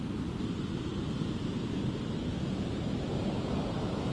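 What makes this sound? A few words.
ocean waves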